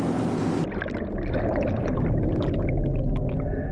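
Wind and wake noise of a running fishing boat. Under a second in it cuts abruptly to a muffled underwater rumble full of bubbling, crackling pops from churning water.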